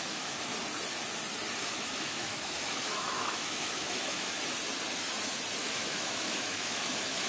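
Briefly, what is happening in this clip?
Waterfall falling into a rock pool: a steady, even rush of water.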